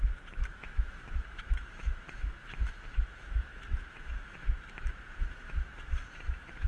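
Even low thuds about three times a second, the jolt of a crutch runner's strides at race pace carried through a moving camera, over a steady high hum.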